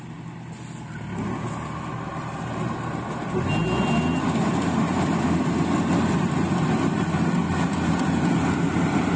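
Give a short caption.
Yanmar AW70V rice combine harvester's diesel engine running.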